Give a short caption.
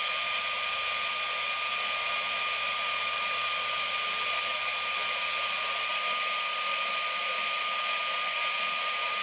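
Abrasive blasting in a sandblast cabinet: a steady hiss of compressed air and grit from the blast nozzle, with a thin steady whistle running under it.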